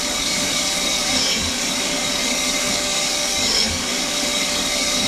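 Hercus PC200 CNC lathe running steadily while a full-profile carbide insert cuts a 1/2-inch, 20 tpi thread in free-cutting mild steel, with the steady hiss of an air-driven coolant spray mister.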